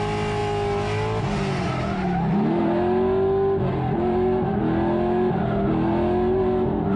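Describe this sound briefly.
LS V8 engine of an LS-swapped Nissan S14 drift car revving hard, its pitch climbing, holding and dropping again several times, with tyre squeal mixed in.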